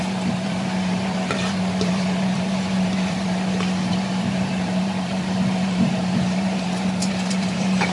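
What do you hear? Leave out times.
A steady low hum, with a few soft knocks and scrapes as chopped vegetables are tipped from a plate into a bowl of gram flour.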